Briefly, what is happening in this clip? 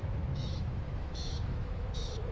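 Wind buffeting the microphone in flight.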